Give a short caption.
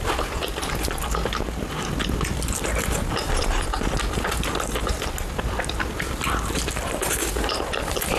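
Close-miked eating sounds: continuous wet chewing, smacking and biting of soft curried eggs, chicken and rice eaten by hand, sped up to double speed.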